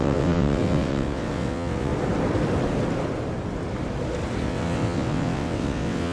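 A steady rushing noise with no clear tone, swelling and easing slightly.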